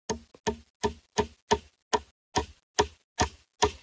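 About ten short, sharp knocks in a steady, even rhythm of roughly two and a half a second, like repeated blows or taps on wood.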